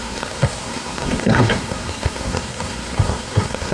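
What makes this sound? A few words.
door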